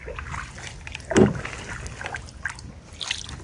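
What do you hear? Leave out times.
Kayak paddling on calm water: quiet splashes and drips from the paddle blades, with a few dull knocks.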